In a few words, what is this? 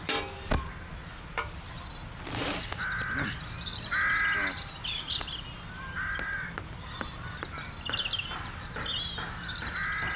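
bird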